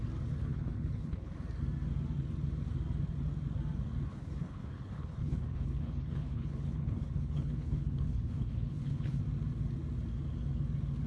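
Diesel engine of a mobile crane running steadily with a low rumble while it hoists a race boat on straps, dipping briefly about four and a half seconds in.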